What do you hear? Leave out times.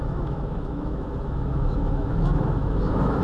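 Mercedes-Benz Citaro G C2 articulated bus's engine running with the bus under way, a steady hum over road noise.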